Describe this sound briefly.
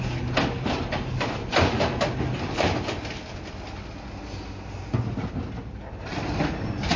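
Freightliner Condor automated side-loader garbage truck with an Amrep Octo arm dumping a trash cart.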